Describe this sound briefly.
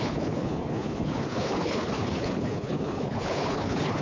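Strong wind buffeting the microphone in gusts over choppy, splashing water.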